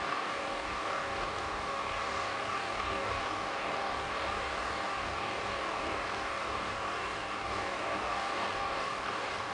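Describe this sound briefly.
Steady hum and hiss of a light aircraft's headset intercom audio feed, with several fixed tones and the RV-9A's engine muffled beneath it, unchanged throughout.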